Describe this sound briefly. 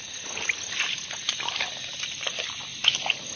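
Steady high pulsing trill of night insects, with scattered small splashes and rustles of water and wet grass being disturbed.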